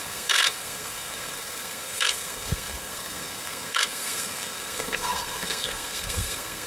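Three camera shutter clicks, each short and sharp, spaced about one and a half seconds apart.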